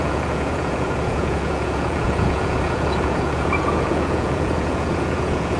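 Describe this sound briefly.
Distant, steady drone of a Cessna 172N Skyhawk's four-cylinder engine and propeller as the plane climbs away after takeoff.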